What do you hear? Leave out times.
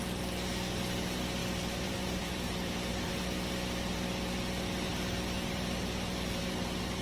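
A steady low electrical hum with a constant hiss, unchanging throughout.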